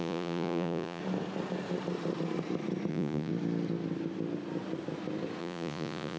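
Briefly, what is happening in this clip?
Motor vehicle engine running with a busy rattling clatter, its pitch shifting a little as it goes.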